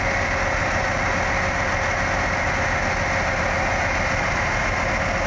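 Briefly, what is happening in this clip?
Heavy-duty wrecker's diesel engine running at a steady, unchanging speed, powering the crane boom's hydraulics as it holds and turns a suspended tank. The noise is loud and even throughout.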